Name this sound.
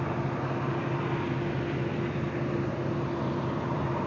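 diesel locomotive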